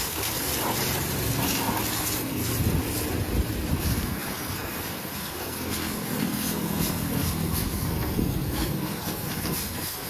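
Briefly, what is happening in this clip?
High-pressure washer jet spraying water onto a muddy tractor's fenders and rear tyre: a steady hiss of spray, with a low hum underneath.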